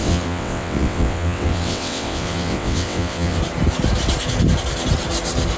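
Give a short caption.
Hand sanding of a small wooden block, the fence of a homemade marking gauge, rubbed against sandpaper in quick back-and-forth strokes to smooth and round it for the hand.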